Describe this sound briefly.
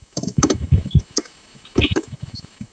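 Computer keyboard typing.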